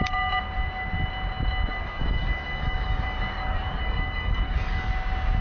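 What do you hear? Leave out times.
An NS Koploper electric train approaching along the line, heard as a low rumble with wind buffeting the microphone, over several steady high-pitched tones.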